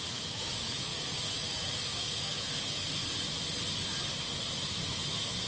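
Steady hiss with a low rumble beneath it, even throughout, with no distinct events standing out.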